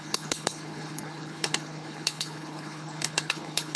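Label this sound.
wrench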